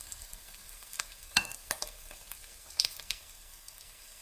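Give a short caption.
Battered zucchini slices frying in hot oil and clarified butter in a nonstick pan.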